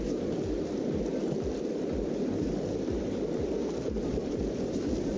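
Fast shallow river rushing over rocks, a loud steady wash of water noise, with irregular low thumps underneath.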